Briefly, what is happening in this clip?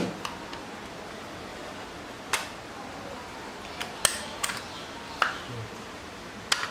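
Plastic case of a clamp meter being handled and opened: irregular clicks and knocks of plastic parts, a dozen or so.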